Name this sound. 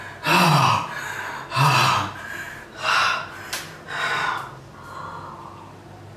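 human gasp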